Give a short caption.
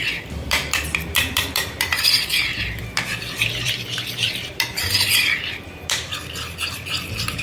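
Metal spoon stirring and beating thick ganache of melted chocolate and cream in a glass bowl, with irregular clinks and taps of the spoon against the glass and short scraping strokes along its sides. This beating is the stage where the chocolate and cream are worked until the ganache thickens and sets properly.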